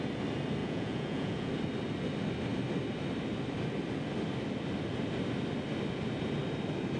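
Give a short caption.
Steady cabin noise inside a Boeing 777-300ER descending to land: an even rush of airflow over the fuselage mixed with the drone of its GE90-115B jet engines, with a few faint steady high tones above it.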